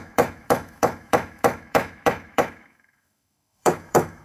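Claw hammer tapping an anchor into a drilled hole in a brick wall: a run of about nine quick, even strikes, roughly three a second, then after a short pause two more.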